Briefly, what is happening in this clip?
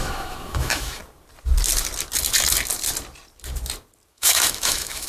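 Foil wrapper of a Panini Phoenix football card pack being torn open and crinkled by hand, in irregular rustling bursts with short pauses.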